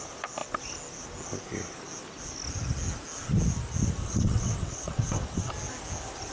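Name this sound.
insect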